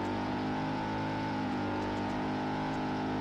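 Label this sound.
mini bike engine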